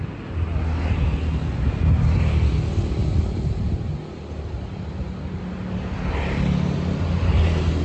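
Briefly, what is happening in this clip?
Street traffic.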